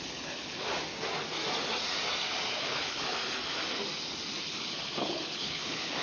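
Car-wash foam lance spraying snow foam onto a car's body and rear window: a steady hiss, with a faint low hum under it.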